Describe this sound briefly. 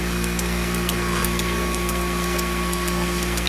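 Homemade all-electromagnet motor running, with reed-switched electromagnets and a spinning rotor of two U-tron coils. There is a steady low hum and a rapid, uneven ticking throughout.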